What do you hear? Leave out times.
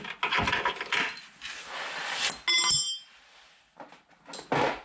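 Hand tools clattering and clicking on metal under a van's front suspension.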